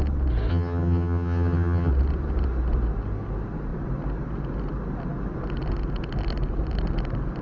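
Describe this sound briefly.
Car cabin road noise from a moving car.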